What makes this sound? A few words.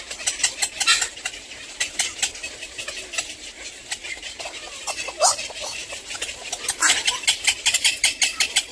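animal calls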